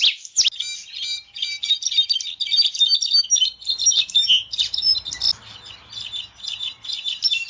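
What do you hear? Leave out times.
Brown-backed solitaire singing: a long, fast run of jumbled high notes.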